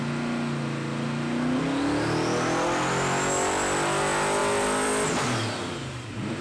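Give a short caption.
Twin-turbo 427 cubic-inch small-block Ford V8 making a pull on a hub dyno.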